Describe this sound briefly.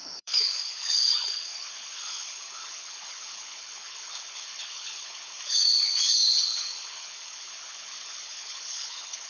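Forest ambience.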